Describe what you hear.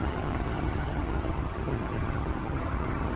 Soundscapes > Urban
AMBTown Quiet street between apartments with a few pedestrians, in the morning, Karlskrona, Sweden
Recorded 08:33 07/05/25 Not that much activity in this street. A few pedestrians pass, in the beginning a bicyclist. A light breeze is heard in the first two minutes. The only car sounds are distant or occasional cars turning on a nearby street, also a garbage truck There’s also some common birds like crows and seagulls. Zoom H5 recorder, track length cut otherwise unedited.
Ambience, Background, Birds, Breeze, Car, Crow, Dove, Field-Recording, Garbage, Karlskrona, Morning, Pedestrians, Quiet, Seagull, Street, Sweden, Town, Truck, Urban, Walking